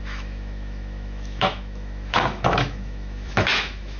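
Kitchen knife slicing small tomatoes on a wooden cutting board: about five sharp knocks of the blade against the board, starting about one and a half seconds in, over a low steady hum.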